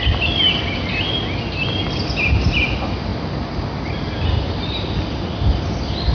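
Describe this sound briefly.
Male common cuckoo calling its two-note "cuck-oo".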